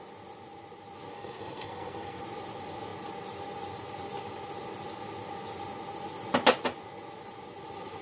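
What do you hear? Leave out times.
Steel tools and engine parts clanking on a steel workbench as a connecting rod and wrench are handled.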